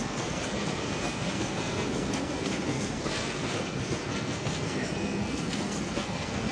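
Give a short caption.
Locomotive-hauled passenger coaches rolling past close by, a steady rumble of wheels on track.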